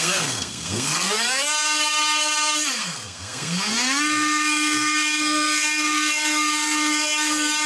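Ryobi cordless oscillating multi-tool with a sanding pad, sanding dried wood filler smooth on a cabinet: a steady high-pitched motor buzz. Twice it is switched off and on again, its pitch falling as it winds down about two and a half seconds in and again near the end, and rising as it spins back up.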